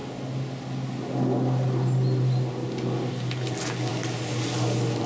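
Steady low hum of a honeybee colony in an opened hive, swelling about one and a half seconds in. A few sharp clicks and scrapes come about three and a half seconds in as a wooden frame is pried loose with a hive tool and lifted out.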